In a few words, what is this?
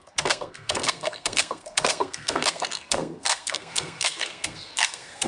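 knife chopping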